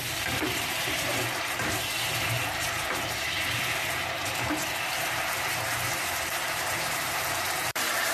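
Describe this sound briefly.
Bite-sized chicken pieces sizzling in soy-sauce glaze in a non-stick frying pan as they are stirred, with the tongs clicking and scraping against the pan now and then.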